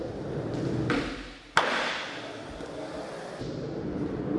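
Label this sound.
skateboard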